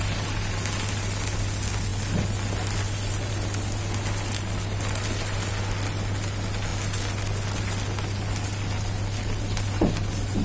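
Syrup poured over hot, freshly baked kunafa, giving a faint steady sizzle with fine crackling as it soaks into the crisp pastry.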